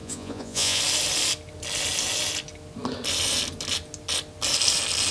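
Aerosol can of contact cleaner sprayed in about five short bursts of hiss, each lasting under a second, with short pauses between.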